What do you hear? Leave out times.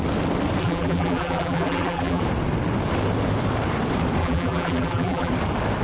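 Loud, steady rush of wind buffeting the microphone of a skier moving downhill at speed, with a wavering low rumble.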